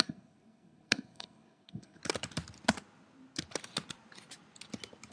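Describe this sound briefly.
Typing on a computer keyboard: a couple of separate clicks.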